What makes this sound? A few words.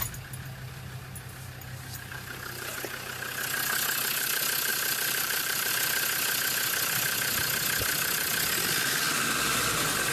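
diesel engine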